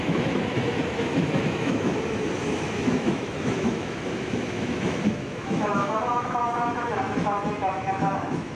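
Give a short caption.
KRL commuter electric train passing through the station at speed without stopping: a long steady rush of wheels on rails.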